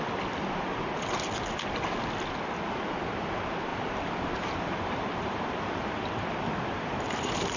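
Steady rush of river water past the boat, with two brief splashes, about a second in and near the end, as a hooked fish thrashes at the surface.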